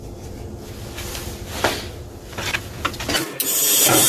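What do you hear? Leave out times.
A wood lathe falls quiet, leaving a few knocks and clicks of handling.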